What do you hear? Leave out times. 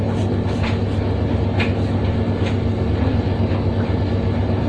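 Steady low machine hum, with scattered light clicks and taps.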